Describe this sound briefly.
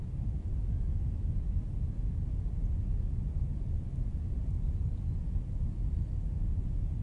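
A steady low rumbling noise with no calls or clicks in it.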